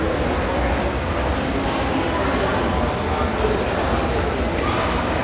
Ambience interior museum cafe
Interior of museum cafe with distant background voices and closer chair scrapes.
Ambience, background, environment, interior, museum, vox